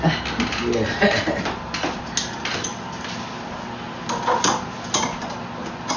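Scattered light metallic clicks and clinks as the nested measuring pistons under the hopper of an 80-year-old seed-packing machine are adjusted, slid and locked by hand; the machine itself is not running.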